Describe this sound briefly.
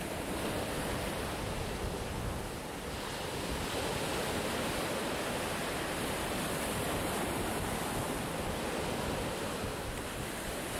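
Sea waves surging and breaking.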